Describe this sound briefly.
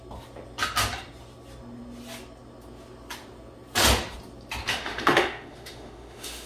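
Dishes and kitchenware clattering and knocking as a dishwasher is unloaded.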